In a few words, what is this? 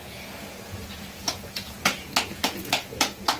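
dough patting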